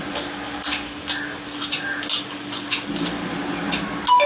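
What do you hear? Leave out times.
Close-up eating sounds: chewing and mouth smacks with many small clicks, and fingers mixing fried rice with curry on a plate.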